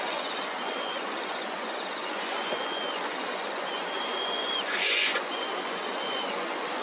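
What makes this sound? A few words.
eagle chick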